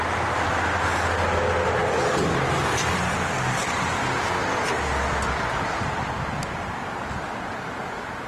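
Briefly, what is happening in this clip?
A road vehicle passing by.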